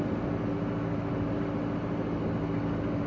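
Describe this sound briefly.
The diesel engine of a JCB 3DX backhoe loader running steadily under load as its rear bucket digs into loose sandy soil. Two spells of scraping, hissing noise come from the bucket cutting and scooping the soil.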